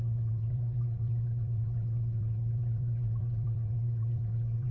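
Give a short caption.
Steady low hum of a 55-gallon aquarium's filter running, heard from underwater inside the tank, with a faint wash of moving water and scattered small ticks.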